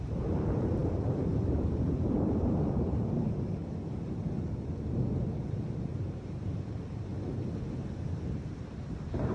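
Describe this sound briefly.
Thunder rumbling continuously in long rolling waves, with about four louder swells through the storm.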